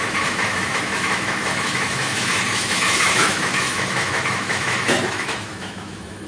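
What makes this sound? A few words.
pressure washer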